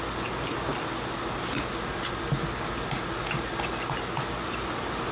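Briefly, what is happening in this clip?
Wooden chopsticks clicking and scraping against a ceramic rice bowl as rice is scooped up and eaten, in scattered light clicks with a few sharper taps, over a steady background hum.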